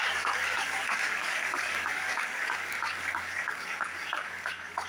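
An audience applauding in a hall. The clapping fades over a few seconds while steady rhythmic claps, about three a second, keep going through it.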